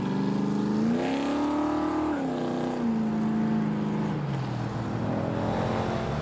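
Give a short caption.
Car engines revving and accelerating away hard. The pitch rises and falls several times.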